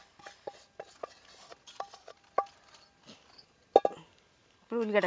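Wooden spatula scraping and knocking inside a steel bowl: a string of irregular taps, the loudest one about three and a half seconds in.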